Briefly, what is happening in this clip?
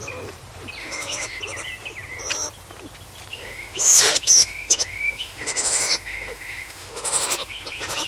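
Skunk squeaking: a long run of short, high chirping squeaks, some falling slightly in pitch.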